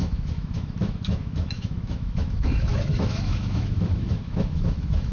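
A steady low rumble under scattered light clicks of chopsticks and spoon against a ceramic noodle bowl, with a rustle of fresh herb leaves being torn and dropped into the bowl about halfway through.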